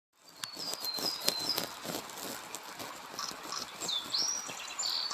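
Black-faced bunting singing: short, high chirping phrases with a few slurred notes, starting a little under half a second in, over a light hiss of background noise with a few sharp ticks.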